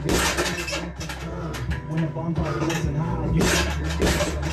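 Boxing gloves punching a hanging heavy bag: a hard thud just after the start, lighter hits in between, then two hard punches about half a second apart near the end, with some metallic clinking from the bag's hanging hardware.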